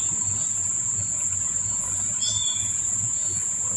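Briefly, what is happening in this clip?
Steady high-pitched insect chirring, with a few short chirps now and then.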